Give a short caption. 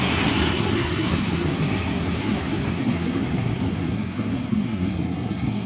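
A DB Class 642 Desiro diesel multiple unit running through the station and passing close by.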